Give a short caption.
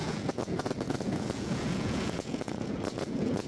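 Fireworks and firecrackers going off in a dense, unbroken run of bangs and crackles.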